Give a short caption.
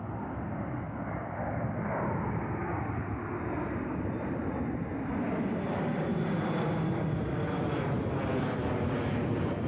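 Jet engines of a narrowbody airliner climbing out after takeoff and passing overhead.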